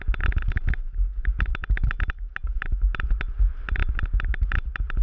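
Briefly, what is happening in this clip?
Downhill mountain bike racing down a rough dirt track, heard through a helmet-mounted camera: a constant dense rattle of knocks and impacts over a heavy low rumble.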